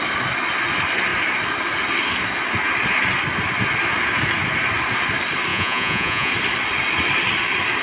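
Electric countertop blender running steadily at high speed, churning a thick liquid marinade. The motor cuts off abruptly near the end.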